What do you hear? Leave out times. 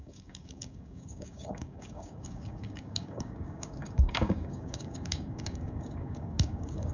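Small plastic LEGO bricks and plates being handled and pressed together, a scatter of sharp light clicks.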